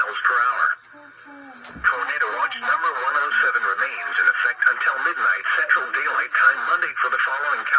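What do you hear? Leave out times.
NOAA Weather Radio broadcast voice reading a severe thunderstorm warning bulletin, heard through a weather radio's small speaker.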